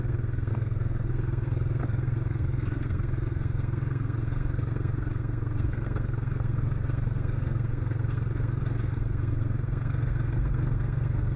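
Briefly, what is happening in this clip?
ATV engine running steadily at cruising speed.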